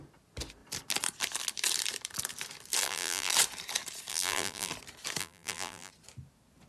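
A foil trading-card pack wrapper being torn open and crinkled by hand: a run of sharp crackling rips, loudest about two and a half to four and a half seconds in, then dying away.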